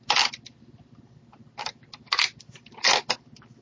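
Plastic clacks and rattles from a hand-worked LEGO gumball machine as it lets out a gumball: four sharp clatters spread over about three seconds.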